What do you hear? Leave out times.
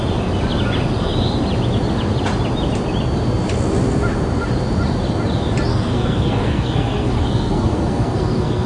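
Small birds chirping in short clusters of high twitters, repeated on and off, over a steady low background rumble.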